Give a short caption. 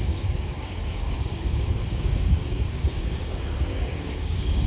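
A steady, high-pitched chorus of insects buzzing with a fast pulsing texture, over a low rumble of wind on the microphone.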